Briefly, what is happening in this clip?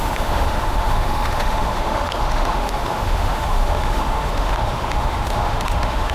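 Bicycle ridden through the rain on a wet road: a steady wash of tyre spray and rain noise with a low wind rumble on the microphone, scattered ticks of raindrops hitting the camera, and a steady high hum running underneath.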